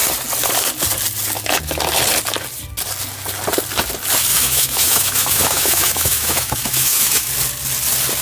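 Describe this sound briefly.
Paper mailer and plastic bag crinkling and rustling as a package is pulled open and its contents unwrapped by hand.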